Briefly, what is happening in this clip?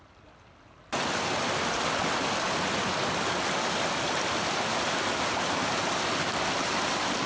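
A rocky trout river flowing and splashing. It starts as a soft hiss.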